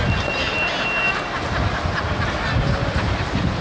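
Outdoor street background noise picked up by a camcorder microphone: a steady low rumble, with one thin, high, steady tone lasting about a second near the start.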